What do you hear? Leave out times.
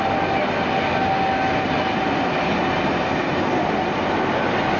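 Passenger coaches rolling past close by, wheels rumbling and clattering on the rails with a thin wheel squeal at times.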